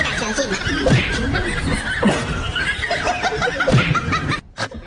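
People laughing hard, in rapid repeated bursts, cut off suddenly near the end.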